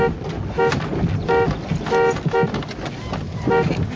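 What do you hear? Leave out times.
Car horn sounding in seven short, unevenly spaced honks as the driver's chest bumps against the steering wheel.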